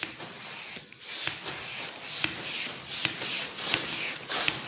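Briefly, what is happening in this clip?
Mylar foil balloon crinkling and rustling as it is squeezed and handled.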